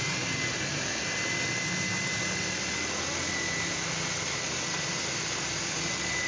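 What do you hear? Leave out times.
Corded electric hand drill running and drilling into a painted metal frame post.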